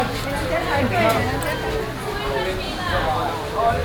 十分風景特定區, Pingxi District, New Taipei City - Walking in the Falls Scenic Area
Walking in the Falls Scenic Area
Pingxi District, New Taipei City, Taiwan, 4 December 2016, 11:53